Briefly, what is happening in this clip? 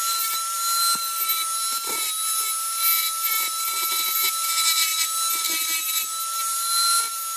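A budget hand-held rotary tool, a Dremel copy, running with a small sanding drum and grinding the edges of a hard-plastic vacuum motor fan's vanes: a steady motor whine over a scratchy rasp.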